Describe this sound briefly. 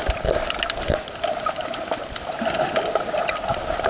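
Muffled underwater sound picked up by a camera in a waterproof housing.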